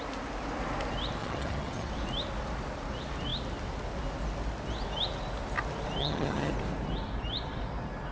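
Small birds chirping: short, high chirps about once a second, often in quick pairs, over a steady rushing hiss.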